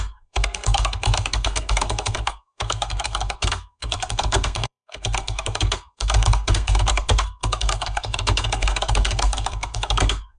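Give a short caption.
Fast, steady typing on a laptop keyboard, keys struck with long acrylic fingernails, broken several times by short silent pauses.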